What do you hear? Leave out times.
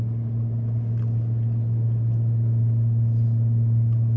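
Steady, loud low electrical hum with a fainter tone an octave above, unchanging throughout. Faint chewing and mouth clicks from someone eating a burger sit over it.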